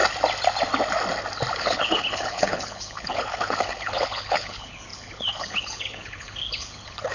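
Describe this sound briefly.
A Rottweiler and a pit bull splashing as they wade and play through shallow stream water. The splashing comes in bouts, with a few short lulls.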